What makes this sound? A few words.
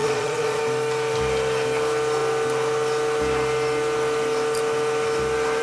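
hum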